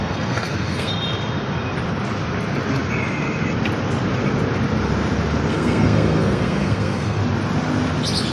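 Steady outdoor traffic noise, a continuous low rumble of vehicles, with a few faint short high tones about a half and two and a half seconds in.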